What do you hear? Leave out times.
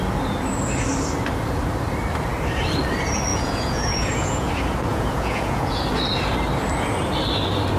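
Outdoor ambience: scattered bird chirps and calls over a steady background hiss.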